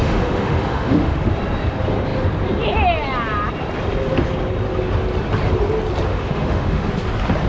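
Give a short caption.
Steady rush of water in a log flume ride's channel, heard from the boat as it floats along.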